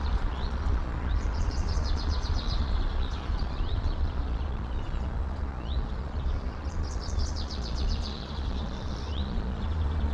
all the mornings of the ... - mar 6 2013 wed